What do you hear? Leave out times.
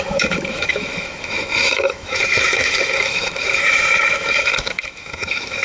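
Underwater sound from a submerged camera: water sloshing and gurgling in uneven surges.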